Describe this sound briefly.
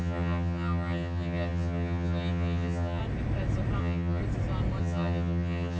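Tractor-trailer diesel engine and road noise droning steadily inside the cab at highway cruising speed, with a quieter voice in the background.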